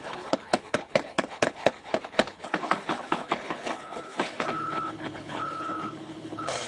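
Hand paint scrapers scraping peeling paint off weathered wood clapboard siding in quick repeated strokes, several a second. About six and a half seconds in, the small engine of a gas hedge trimmer starts running steadily.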